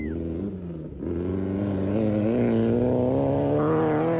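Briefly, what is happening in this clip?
Air-cooled VW flat-four engine of a tubular off-road race buggy, revving up and down over and over as it accelerates and eases off.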